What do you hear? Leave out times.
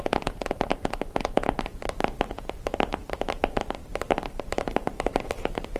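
Fingernails tapping and scratching on a Tiffany & Co. cardboard gift box held close to the microphone: a fast, dense stream of small taps and scrapes.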